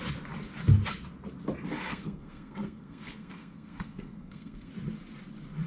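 Soft swishing and rubbing as tyre-mounting lube is worked onto the bead of a large mud-terrain tyre, with a dull knock about a second in and a few light taps after.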